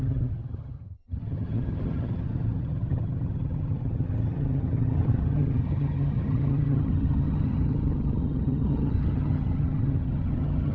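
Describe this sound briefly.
A vehicle engine running steadily.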